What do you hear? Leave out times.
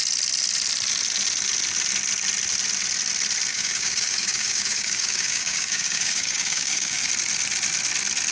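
Small electric motors of a homemade model combine harvester running steadily, driving its belts and reel with a continuous high-pitched whir.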